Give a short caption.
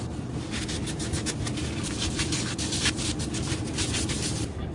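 Sandpaper rubbing over a Chinese juniper wood vase mounted on a wood lathe: a continuous scratchy rasp that swells and eases in uneven strokes, over a steady low hum.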